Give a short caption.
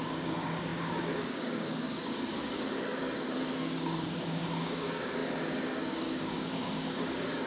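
Dual-motor Riccar upright vacuum cleaner running steadily as it is pushed over carpet: a continuous motor whine with a thin high-pitched tone on top.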